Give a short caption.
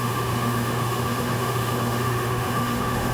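Electric potter's wheel motor humming steadily as the wheel turns, with the scraping of a metal trimming tool shaving leather-hard porcelain clay from the spinning pot.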